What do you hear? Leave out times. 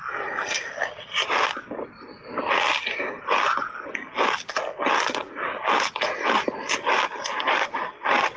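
Crunchy shaved ice being bitten and chewed close to the microphone: a dense, irregular run of crisp crunches in big mouthfuls, with a couple of short pauses.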